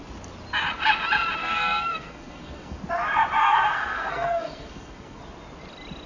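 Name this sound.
rooster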